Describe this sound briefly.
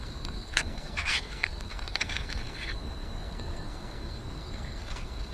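Plastic and paper ration packets and a cardboard matchbox crinkling and rustling as they are handled.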